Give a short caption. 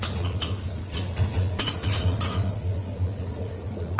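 Metal spatula clinking and scraping against a metal kadai as milk is stirred into ghee-fried vermicelli.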